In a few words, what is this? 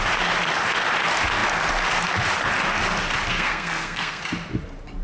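applause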